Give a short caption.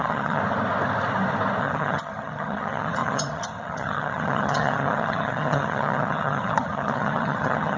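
A small cardboard product box being worked open by hand: a few faint clicks and scrapes over a steady rushing background noise that drops in level a few times.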